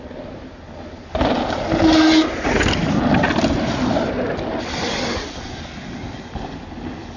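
Mountain bike tyres rushing and skidding through loose dirt as riders pass close and carve a berm, spraying dirt. The noise starts about one and a half seconds in, is loudest about two seconds in, and fades over the next few seconds.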